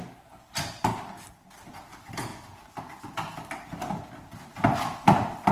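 Rubber weatherstrip seal being pulled off the edge of a Tesla Model S front trunk opening: irregular pops, knocks and rubbing, loudest in a cluster about four and a half to five and a half seconds in.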